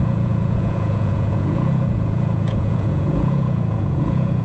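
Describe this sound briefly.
1976 Yamaha RD400's two-stroke parallel-twin engine running under way.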